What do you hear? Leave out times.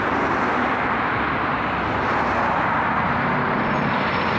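Heavy diesel lorries passing one after another, among them an eight-wheel tipper and an articulated lorry. Engine and tyre noise swells and fades with each pass.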